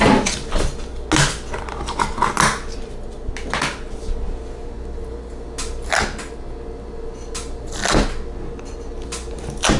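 Plastic slime tub being opened and fingers pressing into clear slime: sharp clicks and pops of plastic and slime at irregular moments a second or two apart.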